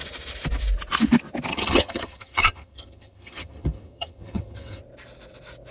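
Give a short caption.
Hands wiping down a bare pine plane holder.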